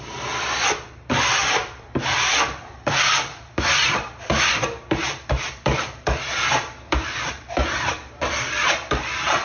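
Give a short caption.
A hand sanding pad rubbed back and forth over a hardened coat of setting-type joint compound (hot mud) on drywall, knocking down the high spots.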